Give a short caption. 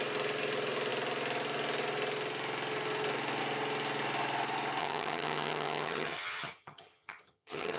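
Cordless drill boring holes into a wooden board, running at a steady speed in three long runs.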